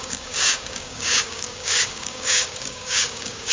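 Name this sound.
spray bottle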